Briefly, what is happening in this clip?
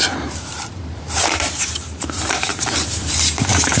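Corrugated cardboard handled and picked at with cotton-gloved fingers.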